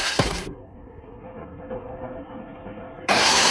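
Tempered safety glass shower panel struck with a hammer and shattering: a loud burst of breaking glass with a sharp hammer knock in it, a rush of crumbling pieces falling, then a second loud burst of shattering glass near the end.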